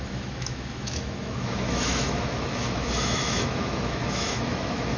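Handheld steam iron hissing in several short bursts of steam over a steady low background hum, with a few faint clicks.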